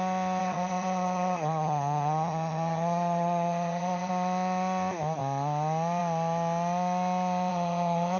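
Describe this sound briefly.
Small two-stroke Falcon mini chainsaw running at low speed.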